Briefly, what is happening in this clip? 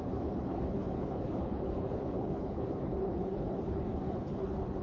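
Hino Profia heavy truck's diesel engine running steadily under way, with road noise, heard from inside the cab as a steady low hum.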